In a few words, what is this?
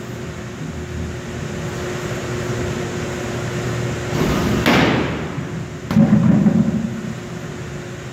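catcher's mitt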